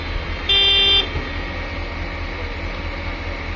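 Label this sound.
vehicle horn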